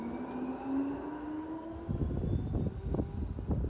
Sound effects > Vehicles
Tram driving near station at low speed in Tampere. Recorded with iphone in fall, humid weather.
city, Tampere, traffic, tram, field-recording